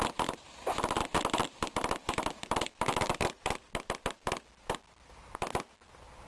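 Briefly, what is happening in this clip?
Ground firework cake going off.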